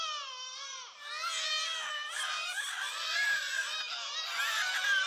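Several high voices wailing and crying at once, their overlapping cries wavering up and down without a break.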